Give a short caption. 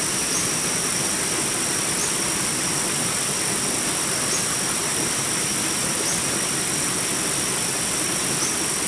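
Jungle ambience: a river running over shallow rapids as a steady rush.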